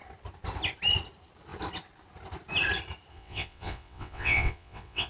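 Birds chirping in short, repeated downward calls over a steady high-pitched insect trill, with a few light clicks and knocks of wooden hive frames being handled.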